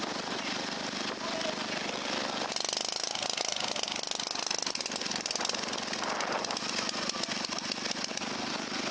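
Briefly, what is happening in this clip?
Small ride-on lawnmower engines running with a rapid, rattling pulse.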